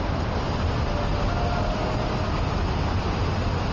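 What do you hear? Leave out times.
Steady low rumble of urban traffic noise, even throughout, with no distinct events standing out.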